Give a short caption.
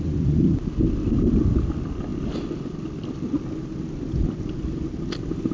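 Low, uneven rumble of wind buffeting the microphone.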